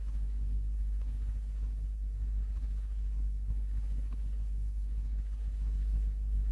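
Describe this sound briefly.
Steady low electrical hum with a buzzy row of evenly spaced overtones: mains hum picked up by the recording setup.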